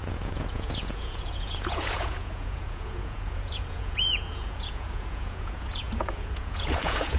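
Wind buffeting the microphone, with a hooked fish splashing at the surface as it is played toward the landing net, twice, about two seconds in and again near the end. A few short bird chirps sound in the background.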